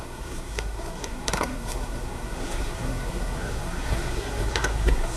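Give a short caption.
Small Phillips screws being backed out of a laptop's hard drive caddy with a #0 magnetic-tip screwdriver, giving scattered light clicks and ticks. A steady low hum runs under them.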